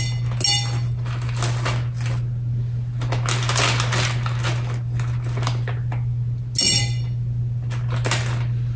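Small faux pearls dropped into a tall glass vase: three sharp, ringing clinks, two close together near the start and one about six and a half seconds in, with soft plastic-bag rustling between them.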